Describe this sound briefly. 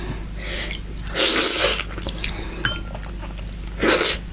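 Close-miked chewing and biting of a Giriraj chicken drumstick, with meat torn off the bone by mouth.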